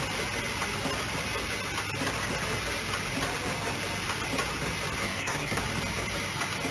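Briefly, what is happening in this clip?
Automatic EE core assembly, taping and testing machine running, its vibratory bowl feeders and mechanisms making a steady, dense mechanical noise with a hiss and a low hum.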